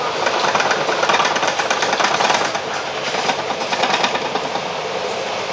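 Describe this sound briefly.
Cabin noise on the upper deck of a Volvo Olympian double-decker bus: a steady drone while it stands in traffic.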